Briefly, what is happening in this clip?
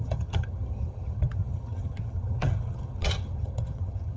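Scattered, irregular clicks and taps from gloved fingers pressing on the keys and plastic trim of an HP EliteBook 2530p keyboard, with a low hum underneath. The plastic clicks come from the keyboard and its top cover strip being worked loose.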